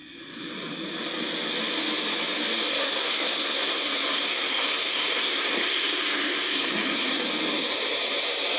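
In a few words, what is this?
hiss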